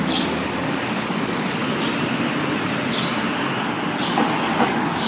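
Steady city street noise with a low hum, and a short high chirp about once every second or so.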